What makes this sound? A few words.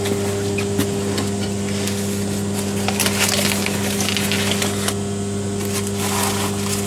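paper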